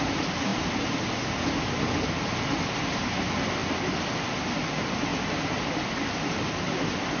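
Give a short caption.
Heavy rain pouring down on trees and foliage.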